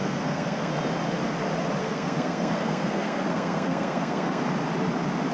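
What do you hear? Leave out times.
Steady rush of a river running over rocks.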